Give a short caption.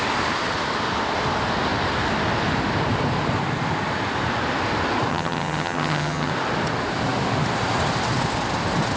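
Steady road traffic noise: engines and tyres of a convoy of tractors, vans and motorcycles, with cars on the road.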